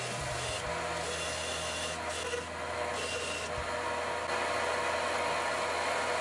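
Belt grinder running, its abrasive belt grinding a small steel washer held against it in pliers: a loud, steady rough rasp.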